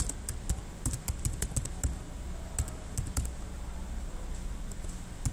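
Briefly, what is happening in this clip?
Typing on a computer keyboard: irregular bursts of key clicks as shell commands are entered, with pauses between the bursts, over a steady low hum.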